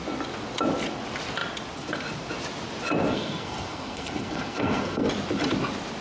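Metal clunks and knocks as a Land Rover Defender front brake caliper is set onto the brake disc and hub, with some six or seven sharp knocks that ring briefly. The loudest comes about three seconds in.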